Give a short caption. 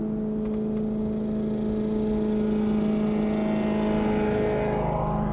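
Ninebot Max G30P electric scooter ride.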